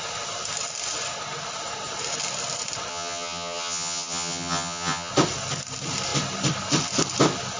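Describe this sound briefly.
Stick arc welding with a small inverter welder.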